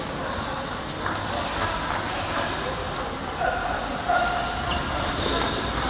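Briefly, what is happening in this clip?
Table tennis rallies: the plastic ball clicking off rubber paddles and the table in quick runs of sharp knocks, several rallies in a row, echoing in a large hall.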